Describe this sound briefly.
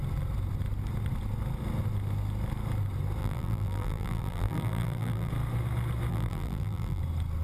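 Can-Am Commander 1000 XT side-by-side's V-twin engine running under way on a trail, heard from inside the cab, its pitch rising and falling as the throttle is worked.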